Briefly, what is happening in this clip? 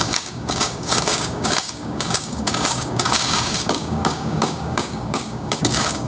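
Claw hammer striking a water-soaked iPad's shattered glass screen on asphalt.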